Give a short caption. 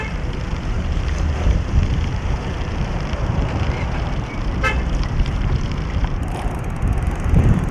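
Road rumble and wind noise from a bicycle riding over city pavement, picked up by an action camera mounted on the bike.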